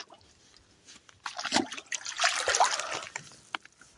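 Shallow lake water trickling and sloshing at the edge, in small irregular splashes. It starts about one and a half seconds in and lasts about two seconds.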